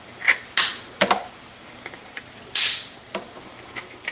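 Thin cast-silicone strands snapping as they are pulled off the perimeter of a silicone mask still in its mold: a handful of short, sharp snaps at uneven intervals, the loudest a little under three seconds in.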